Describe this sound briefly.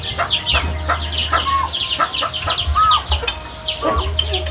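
Chicks peeping without a break.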